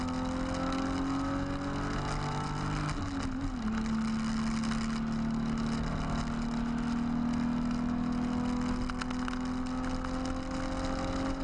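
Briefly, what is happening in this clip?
BMW E36 328i straight-six engine at full throttle on track, heard inside the stripped cabin.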